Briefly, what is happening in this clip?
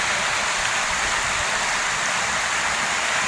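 Small waterfall pouring steadily down a narrow natural rock chute into a pool: an even, unbroken rush of water.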